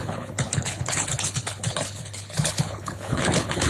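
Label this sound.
plastic balls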